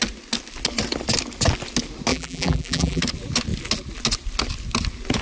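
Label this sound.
digging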